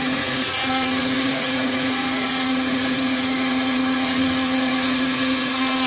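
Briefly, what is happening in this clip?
CNC wood router at work: the spindle motor runs with a steady hum and the bit cuts an ornate 3D relief into a wooden panel, with a constant noisy hiss from the cutting.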